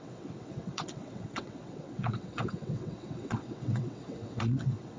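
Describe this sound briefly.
Typing on a computer keyboard: scattered, irregular keystrokes.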